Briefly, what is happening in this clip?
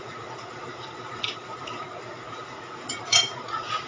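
Eating sounds from fried chicken pulled apart by hand and chewed: scattered small clicks and crackles of crispy skin.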